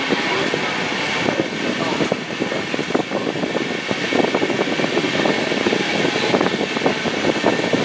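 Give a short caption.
Running noise heard from inside a DB Regio regional train as it pulls away from a station.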